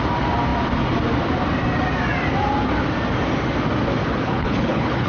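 Steady low background noise, like distant traffic, with a faint high tone that stops about half a second in and a single sharp tick near the end.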